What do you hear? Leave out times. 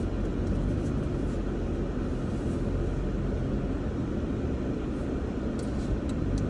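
Steady low rumble inside a vehicle's cab driving on a dusty dirt trail: engine and tyres on dirt and gravel.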